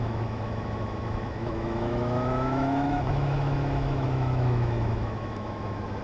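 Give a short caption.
Suzuki GSR 750's inline-four engine heard from the rider's seat, its pitch climbing and falling several times as the throttle is opened and closed through the bends.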